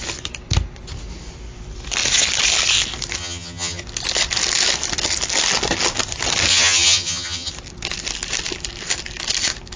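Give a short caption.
Foil trading-card pack wrappers crinkling and tearing open, in repeated bursts, along with the cards themselves being shuffled and flicked.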